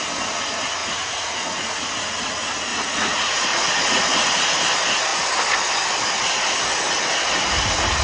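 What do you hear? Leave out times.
JellyFish high-velocity pet dryer running on its first speed setting, blowing a steady loud hiss of air through a round nozzle into a dog's thick double coat.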